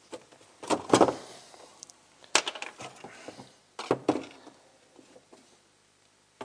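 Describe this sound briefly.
Handling noise as objects are picked up and moved about: a few separate knocks and rattles.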